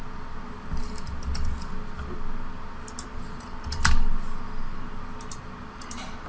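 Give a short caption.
Computer keyboard typing and mouse clicks: scattered separate clicks with low desk thuds.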